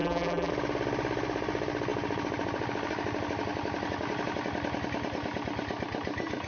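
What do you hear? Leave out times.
Engine of a water pump draining a pond, running steadily.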